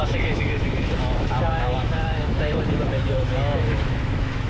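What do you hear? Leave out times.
Motorcycle engine of a sidecar tricycle running steadily while the vehicle is under way, a continuous low hum, with people talking over it.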